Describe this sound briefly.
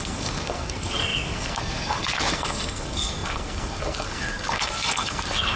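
Outdoor river ambience: birds chirping with short, high calls scattered throughout. Water sloshes and splashes at intervals.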